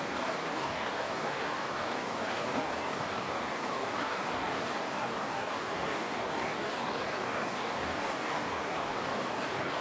成功里, Puli Township, Nantou County - Brook
Brook, In the river, stream
Zoom H2n MS+XY